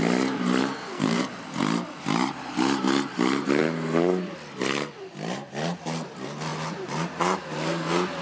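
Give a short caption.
1925 Bentley 3-4.5 Litre Sports' four-cylinder engine revving under load.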